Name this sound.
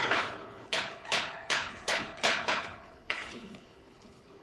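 knocking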